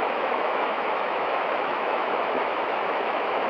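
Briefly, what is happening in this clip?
Small waterfall splashing down a rocky bank: a steady, even rush of falling water.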